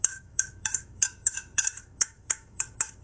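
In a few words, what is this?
spoon and colander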